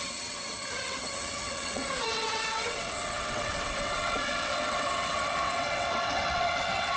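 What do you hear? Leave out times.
Freight train of open box wagons rolling slowly through a curve, its wheels squealing against the rails with several high, shifting tones.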